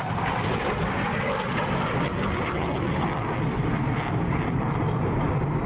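Jet noise from a Panavia Tornado's twin RB199 turbofan engines, a steady, loud rush of sound.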